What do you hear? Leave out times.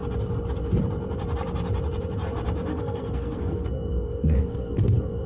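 Oil-paint brush scrubbing and stroking on canvas: soft, scratchy rubbing.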